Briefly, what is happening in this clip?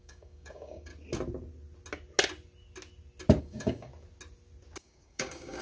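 Kitchen sounds of pancakes cooking in a nonstick frying pan.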